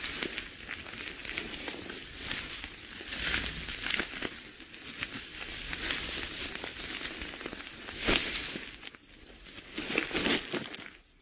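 Dry crackling and scratching full of small clicks, given as the sound of a dung beetle, with a faint high chirp repeating evenly through it. It thins out near the end.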